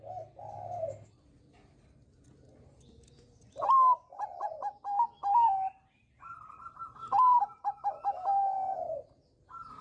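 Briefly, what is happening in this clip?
Zebra dove (Bangkok-type perkutut) singing.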